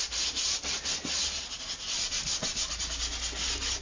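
Side of a hand rubbing soft pastel into the tooth of pastel paper, blending the colour into an even layer. It is a quick run of dry swishing strokes, several a second.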